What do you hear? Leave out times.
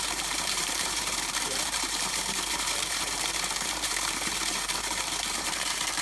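Hose water splashing steadily into a muddy puddle, over a steady mechanical hum.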